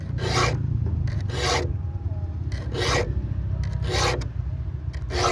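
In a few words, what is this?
file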